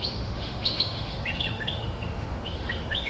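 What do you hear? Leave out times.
Bulbuls calling back and forth in short bursts of quick chirps.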